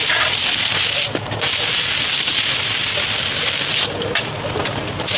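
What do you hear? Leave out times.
Pressure washer's water jet spraying on paving stones.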